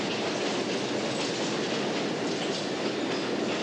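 London Underground train running along the platform with a steady rumble and wheel noise on the rails.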